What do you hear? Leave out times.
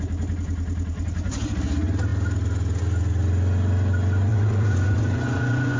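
Polaris RZR side-by-side's engine, heard from the open cab while driving, revving up and easing off several times as the throttle is worked. A steady high whine rides over it.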